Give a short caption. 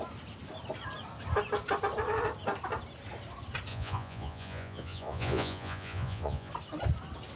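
Domestic helmeted guineafowl flapping their wings as they fly up onto and over a fence, with scattered calls and clucks of farmyard fowl.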